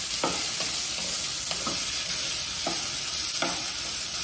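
Peeled beans frying in olive oil in a pan, sizzling steadily, while a wooden spatula stirs them and knocks lightly against the pan several times.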